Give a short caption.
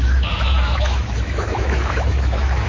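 Wind rumbling steadily on the microphone over a light trickle of spring water running among stones and gravel.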